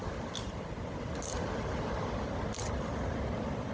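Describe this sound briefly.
Honor guards' slow, measured marching steps.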